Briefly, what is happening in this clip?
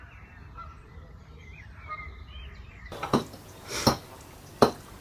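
Birds chirping and singing faintly outdoors.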